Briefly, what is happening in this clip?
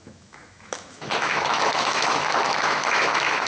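Audience applauding in a hall.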